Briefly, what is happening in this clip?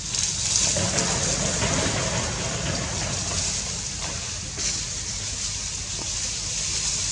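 Steady outdoor background noise: an even hiss with a low rumble underneath and no clear calls.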